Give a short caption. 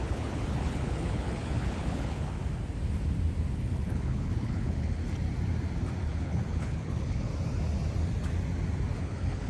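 Steady rushing of a waterfall running high with post-blizzard snowmelt runoff below Waterport Dam, a dense even wash of water noise.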